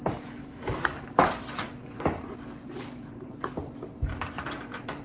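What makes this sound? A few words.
spoon and bowl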